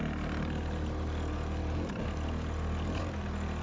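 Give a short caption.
Kawasaki 750 SXI Pro stand-up jet ski's two-stroke engine, fitted with an aftermarket Factory Pipe B-Pipe, running hard under throttle as the craft gets up to speed, with water rushing past the hull.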